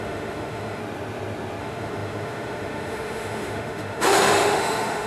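A man's heavy sigh of frustration: one long breathy exhale about four seconds in that fades over about a second, after quiet room tone.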